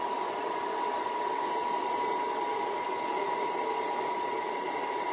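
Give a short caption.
Hand-held hair dryer running on a steady setting: a loud, even rush of air with a high steady whine from its fan motor.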